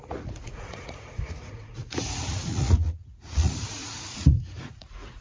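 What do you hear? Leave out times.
Rustling handling noise as someone moves about a small room and handles storage lids.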